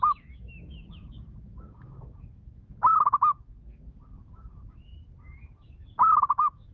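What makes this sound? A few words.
dove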